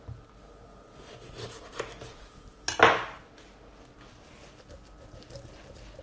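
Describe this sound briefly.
Kitchen knife clicking against a wooden cutting board as a lemon is cut.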